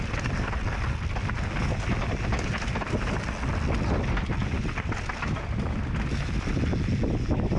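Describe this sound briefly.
Mountain bike riding a dirt trail: wind buffeting the microphone over steady tyre rumble and frequent rattles and knocks from the bike over rough ground.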